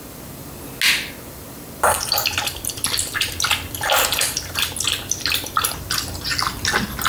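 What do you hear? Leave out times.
Two Pomeranians lapping diluted milk from ceramic bowls.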